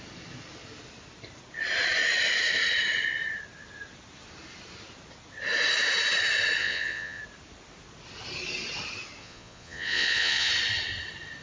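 A person's slow, deep breathing during a yoga flow: three long, hissy breaths about four seconds apart, with a softer breath between the second and third.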